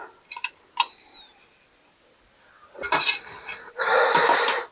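Half-boiled rice being spooned into a biryani pot over the mutton layer: a few light clicks, then two scraping, rustling scoops about three and four seconds in, the second longer.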